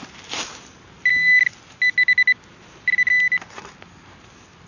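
Metal detector beeping at a target in the dig hole: a high steady tone sounds once about a second in, then as a quick run of short pulses, then once more. Soft scraping of loose soil comes between the beeps.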